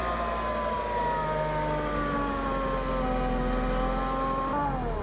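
Supercharged Mazda Miata driven at low speed, its Jackson Racing M45 supercharger whining loudly over the engine. The whine sinks slowly in pitch, then drops quickly near the end as the revs fall.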